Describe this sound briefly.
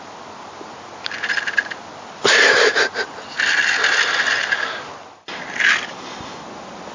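Small electric model locomotive running in short spurts.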